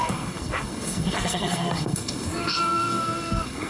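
Baby goat bleating faintly, twice: a wavering call about a second in and a longer, steadier one near the end.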